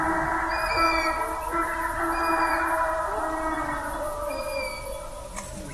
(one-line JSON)
{"title": "Winkel, Kleinzerlang, Deutschland - night ambience, crickets, owls, a donkey", "date": "2019-07-10 23:30:00", "description": "village Kleinzerlang, night ambience, owl calls (Asio otus), unreal scream of a donkey at 1:20, an unidentified animal strolling in the grass nearby, could be a raccoon or badger... and some digesting sounds of the recordist... noisy recording, slightly surpressed in audacity\n(Sony PCM D50, Primo EM172)", "latitude": "53.19", "longitude": "12.92", "altitude": "60", "timezone": "Europe/Berlin"}